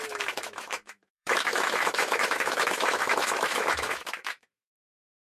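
Birds' wings flapping in a flurry: a dense clattering flutter for about three seconds that stops abruptly.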